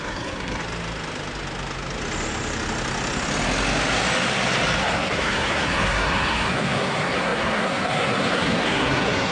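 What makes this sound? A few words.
road traffic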